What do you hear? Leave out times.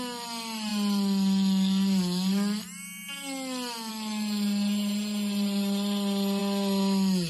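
Small handheld pen-style rotary grinder with a metal burr grinding into an epoxy resin coaster. Its motor whines, the pitch sagging as the burr bites in and climbing back as the load eases, over and over, with a gritty grinding hiss on top and a few brief breaks.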